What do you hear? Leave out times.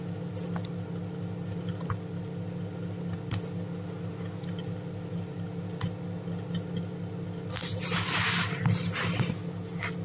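Steady low hum of an egg incubator.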